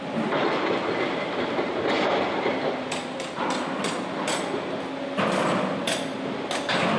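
Corrugated steel floor decking clattering and clanking underfoot, with an irregular run of sharp metallic knocks and several longer rattling clatters.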